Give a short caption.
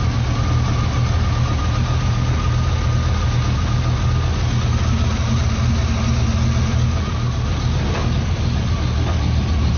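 1993 Chevy K1500's carbureted engine running at a steady idle of about 800 RPM on its new shorty spark plugs and plug wires. The idle is not quite smooth, which the owner puts down to the cam.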